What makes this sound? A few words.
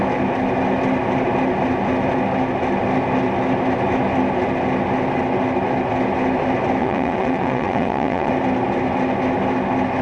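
milling machine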